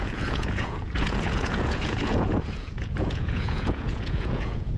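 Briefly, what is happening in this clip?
Mountain bike descending a rough trail at speed, with wind and ride noise on the camera microphone, a heavy steady rumble, and frequent knocks and rattles as the bike runs over rocks and roots.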